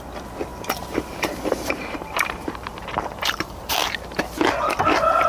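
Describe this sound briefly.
Close-up chewing and crunching of food, with crisp bites into a raw green onion stalk.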